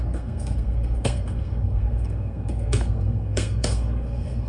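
Laptop keyboard being tapped: a handful of separate key clicks, a second or so apart, over a steady low hum.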